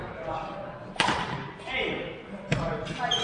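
Badminton rackets striking a shuttlecock twice during a rally, sharp cracks about a second and a half apart, echoing in a large gym hall, over voices.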